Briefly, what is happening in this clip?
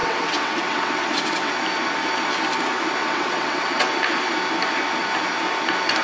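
Plastic MonoKote film being pressed and handled by hand on a glass 3D-printer heat bed, giving a few sharp light crinkles and taps.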